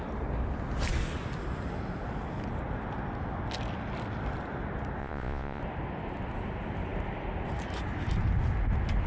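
Steady low outdoor background rumble with a few faint clicks, getting somewhat louder near the end.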